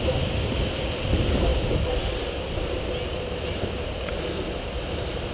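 Steady low rumble of wind on the microphone over outdoor background noise, with a faint steady hum and a single faint tick about four seconds in.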